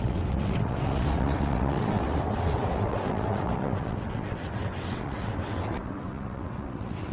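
Non-abrasive scouring pad scrubbing soapy water on the painted steel lid of a pellet grill, in rapid back-and-forth strokes. About six seconds in it gives way to a softer, quieter wipe with a microfiber cloth.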